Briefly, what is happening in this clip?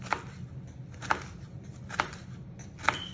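Kitchen knife chopping green chili peppers on a plastic cutting board.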